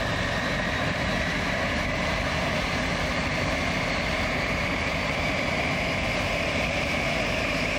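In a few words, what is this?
jet engine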